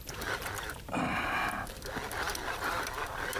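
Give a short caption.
A man breathing hard, panting with effort while cranking a fish up on a conventional reel from about 400 feet down.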